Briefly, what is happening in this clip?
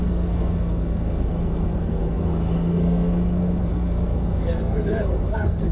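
Turbocharged 2JZ-GTE straight-six of a 1996 Lexus SC300, heard from inside the cabin, pulling hard through the gears.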